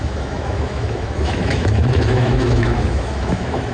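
Wheeled suitcase rolling across a hard terminal floor: a steady low rumble that swells for a second or so in the middle, with a few light clicks and knocks.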